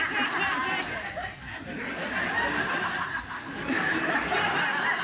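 Audience laughing together, many voices at once. The laughter dips briefly about one and a half seconds in, then swells again.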